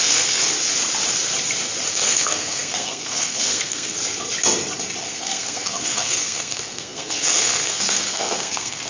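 Hot curry liquid sizzling in a metal kadai as it is stirred with a wooden spatula: hot water has just gone into a fried tomato-and-spice paste over raised heat. The hiss fades gradually, with a sharp tap about four and a half seconds in and a brief swell of sizzling near eight seconds.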